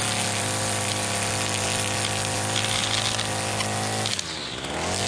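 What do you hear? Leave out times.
Gas string trimmer engine running at high revs while edging, its spinning line cutting grass along the concrete sidewalk edge.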